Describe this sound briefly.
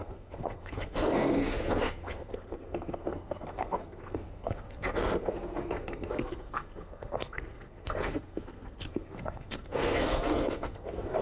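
A person eating close to the microphone: biting and chewing.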